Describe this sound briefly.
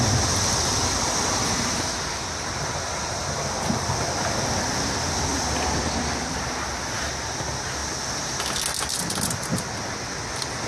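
Plastic squeegee working wet window-tint film against the inside of a minivan's rear glass.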